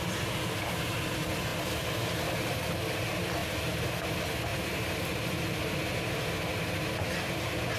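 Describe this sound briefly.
Onions frying in a non-stick pan on a gas hob under a steady hum and hiss.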